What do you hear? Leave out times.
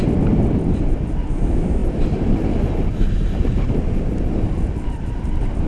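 Wind rushing and buffeting over a camera microphone in paraglider flight: a loud, steady, fluttering roar heaviest in the low end.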